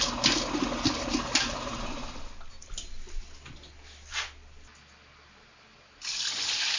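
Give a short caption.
Liquid pouring and splashing from a pot into a cloth-lined metal drum.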